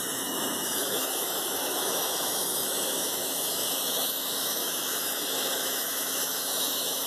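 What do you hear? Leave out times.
Pressure washer running, its wand spraying a steady jet of water onto weathered wooden deck boards to strip mold and mildew; the hiss of the spray starts abruptly and holds steady, over a faint steady motor hum.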